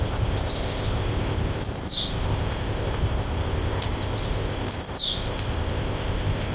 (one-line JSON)
{"title": "Chaumont-Gistoux, Belgique - The forest", "date": "2016-09-10 11:25:00", "description": "The quiet forest sounds.", "latitude": "50.69", "longitude": "4.65", "altitude": "113", "timezone": "Europe/Brussels"}